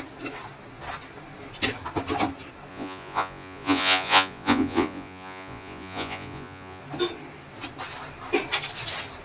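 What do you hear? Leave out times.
Hands handling the parts of an opened induction cooktop, its circuit board, heatsink and copper coil, on a wooden workbench.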